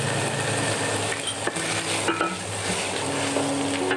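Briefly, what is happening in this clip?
Minced meat, onion and carrot sizzling in hot oil in a pot while a wooden spatula stirs and scrapes through them, with a few light clicks of a spoon against the pot.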